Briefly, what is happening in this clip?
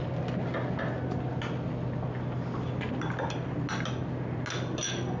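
Stainless steel cookware and utensils clinking at a gas stove.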